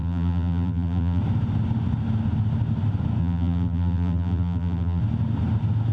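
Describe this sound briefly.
Garrett TPE331-6 turboprop engine and propeller of a Grumman Ag Cat heard from inside the cockpit in flight: a loud steady drone dominated by a strong low hum, the uncomfortable resonance this airframe produces.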